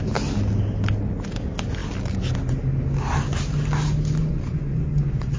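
Diesel locomotive engines drone low in the distance, their pitch shifting as they work to get a heavy stalled freight train moving. Scattered sharp clicks and scrapes sound close by.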